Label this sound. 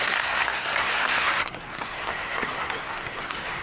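crowd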